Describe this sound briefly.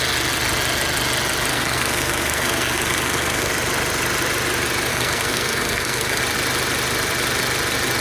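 Audi 1.8T turbocharged four-cylinder engine idling steadily, heard up close in the open engine bay, with a fast light clicking that the owner puts down to the EVAP valve working.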